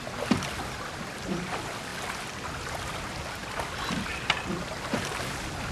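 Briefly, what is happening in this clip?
Water splashing and trickling in irregular small splashes over a steady hiss, as feet skim a still loch's surface.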